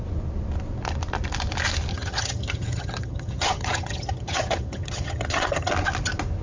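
Foil wrapper of a Panini Chronicles trading-card pack being torn open by hand, crinkling and crackling in irregular bursts from about half a second in, the loudest crackle a little before the end.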